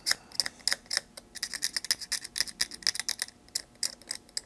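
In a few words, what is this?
ticking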